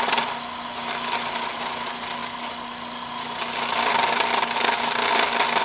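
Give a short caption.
Wood lathe running with a steady motor hum while a hand-held turning tool cuts the spinning wooden handle blank, roughing it round.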